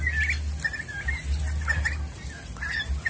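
Young turkeys peeping as they forage, a scatter of short high chirps repeated several times a second, over a low rumble.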